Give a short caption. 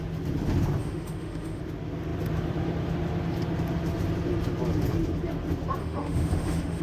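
Mercedes-Benz Citaro C2 Hybrid city bus's diesel engine idling while standing at a stop.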